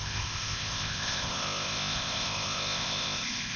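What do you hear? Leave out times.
The small engine of a handheld power tool runs in the background.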